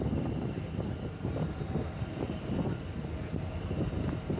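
Steady low rumble of a cargo ship's engines, with uneven gusts of wind on the microphone on top.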